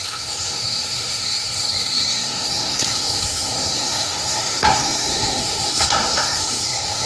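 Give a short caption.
Steel ladle clinking against aluminium cooking pots as boiled mutton pieces are scooped out of their broth and dropped into a pot of tomato-onion masala: about a dozen sharp, irregular clinks over a steady high hiss.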